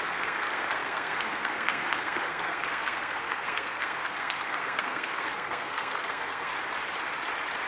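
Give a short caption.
Congregation applauding.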